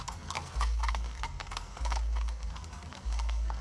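Several horses' hooves clip-clopping on an asphalt street in a quick, dense patter of overlapping footfalls. A low rumble swells and fades about every second and a half under the hoofbeats, and everything cuts off abruptly at the very end.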